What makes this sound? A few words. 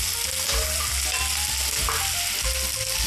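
sautéing vegetables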